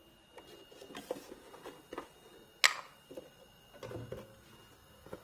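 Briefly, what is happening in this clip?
Kitchen handling noises.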